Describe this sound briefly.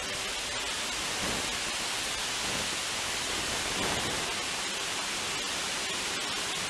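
Water rushing over a low dam spillway.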